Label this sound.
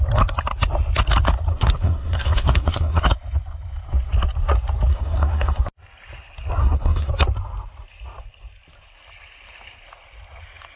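wind and water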